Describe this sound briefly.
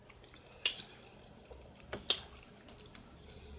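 A few short, sharp clicks and cracks, spaced irregularly, as food is picked apart with the fingers at the table.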